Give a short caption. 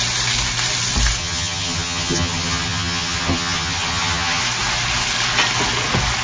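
Pork belly slices and vegetables stir-frying in a frying pan.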